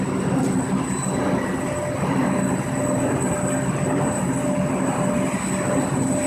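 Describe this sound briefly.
Corrugated cardboard production line and its stacker running: a steady machinery hum with a thin high whine.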